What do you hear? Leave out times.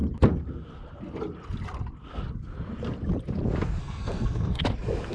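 Wind rumbling on the microphone aboard a small boat.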